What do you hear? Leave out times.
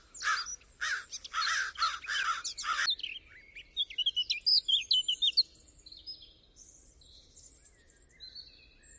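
Park birdsong: many birds chirping and calling in the trees.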